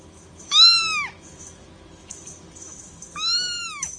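A small kitten mewing twice: high-pitched calls that rise and then fall. The first comes about a second in and is the louder; the second comes near the end.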